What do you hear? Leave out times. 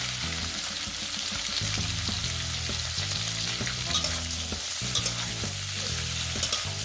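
Raw shrimp and garlic sizzling in hot oil in a wok, stir-fried with a metal spatula that clicks and scrapes against the pan.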